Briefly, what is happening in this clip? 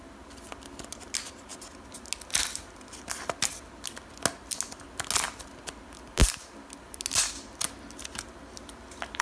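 Paper wrapper being peeled and torn off a plastic surprise-egg capsule.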